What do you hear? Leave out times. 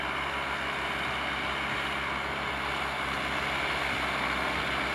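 Massey Ferguson 2635 tractor's diesel engine running steadily under load while pulling a mouldboard plough through soil. It grows gradually louder as the tractor comes close.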